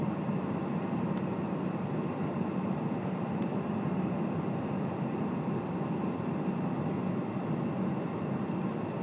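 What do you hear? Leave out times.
Steady cabin noise of a Cessna Citation X business jet in flight: its two rear-mounted Rolls-Royce AE 3007 turbofans and the airflow make an even low rumble, with faint steady whine tones above it.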